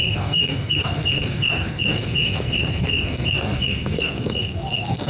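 Night insects chirping: one short chirp repeating evenly about three times a second over a steady high-pitched buzz, with faint chewing close by.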